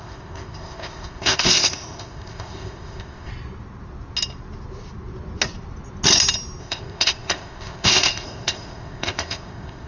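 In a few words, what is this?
impact wrench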